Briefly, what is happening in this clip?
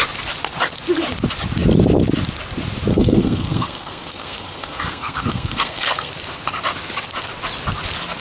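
Two dogs play-wrestling, mouthing and chewing at each other's faces: scuffling and mouth noises with occasional dog vocalising.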